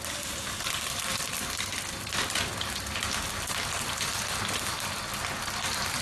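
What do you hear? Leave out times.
Chopped chilli and aromatics frying in oil in a wok, crackling and popping as a spatula stirs them.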